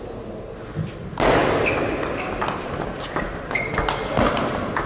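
Table tennis doubles rally: the ball clicking off bats and the table a few times a second, with brief squeaks from shoes on the court floor. One loud, sharp knock with a short ring about one and a half seconds in is the loudest sound.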